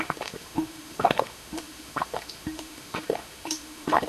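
Close-miked gulping: a person swallowing thick tomato juice in a quick, irregular series of gulps, about two or three a second, while chugging it from a large glass.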